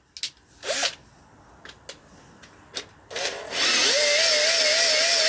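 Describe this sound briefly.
Scattered light clicks and one sharp metallic clank of tools and parts.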